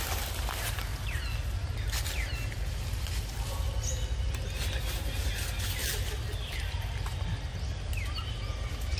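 Outdoor forest-floor ambience: a steady low rumble under a few sharp rustles or clicks, with several brief faint chirps falling in pitch scattered through.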